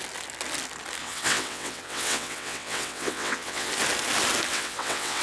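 Clear plastic packaging bag crinkling as hands handle a fabric diaper bag and pull it out of the wrapper, with a few sharper crackles.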